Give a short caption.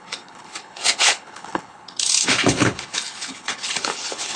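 Kraft paper packing wrap being handled.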